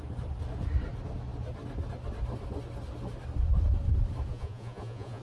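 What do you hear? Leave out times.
A cloth rubbing on a car's painted fender, a faint scrubbing as softened badge adhesive and adhesive remover are wiped off.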